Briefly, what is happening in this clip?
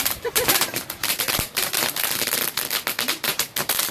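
Ground fireworks crackling: a rapid, irregular run of small sharp pops.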